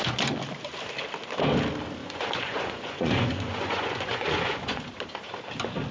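A few dull thuds, the heavier two about one and a half and two and a half seconds in, with scattered light knocks and clicks between them.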